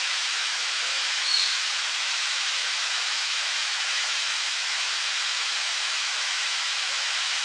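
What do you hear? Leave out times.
Fountain jet splashing down into its basin, a steady hiss of falling water.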